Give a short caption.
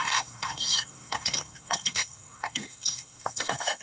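A spoon and fork clinking and scraping against a plate while eating, in a run of short, irregular clinks.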